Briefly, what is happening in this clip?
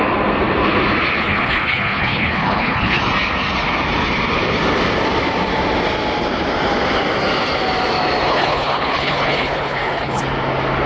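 McDonnell Douglas MD-11 freighter's three jet engines passing close on a landing approach, a steady roar with whines that fall in pitch as it goes by. The sound carries on as the aircraft rolls out along the runway.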